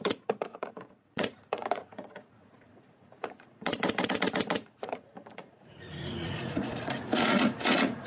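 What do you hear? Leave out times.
Pneumatic nail gun driving nails into pine pallet boards: several quick runs of sharp, evenly spaced clacks with single knocks between them.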